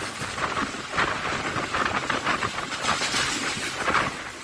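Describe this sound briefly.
Passenger train running fast, heard from an open coach doorway: steel wheels clattering on the rails with a rush of wind.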